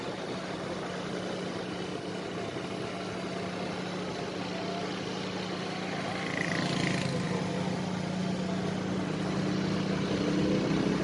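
A vehicle's engine running steadily on the move, getting louder about halfway through, with a brief higher-pitched sound about six seconds in.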